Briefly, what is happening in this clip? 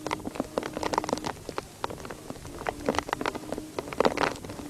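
Footsteps of several people walking on hard ground.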